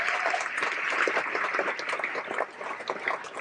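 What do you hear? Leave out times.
Audience applauding.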